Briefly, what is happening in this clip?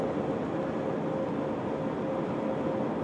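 Cabin noise inside an Airbus A320 climbing out after takeoff, heard from a window seat over the wing: the steady rush of its IAE V2500 turbofan engines and of the airflow past the fuselage, with a steady hum running through it.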